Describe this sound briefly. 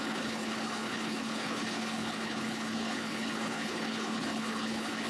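Steady machine hum with a constant low drone and an even hiss above it, unchanging throughout.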